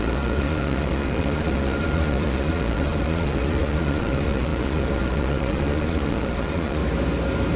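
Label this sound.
barge engine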